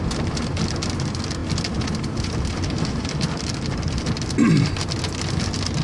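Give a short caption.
Rain falling steadily on a moving car's roof and windows, with steady low road noise beneath.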